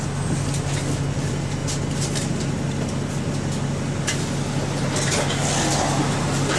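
Double-decker bus engine idling at a stop, a steady low hum inside the saloon, with a few light clicks and a sharp knock about six and a half seconds in.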